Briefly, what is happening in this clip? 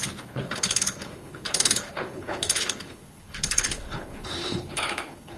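Ratchet tie-down being cranked tight to secure a load on a trailer.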